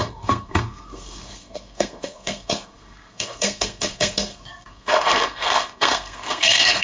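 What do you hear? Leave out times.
Whole cashews clattering as a fork pushes them from a plastic tub into a plastic blender grinder cup.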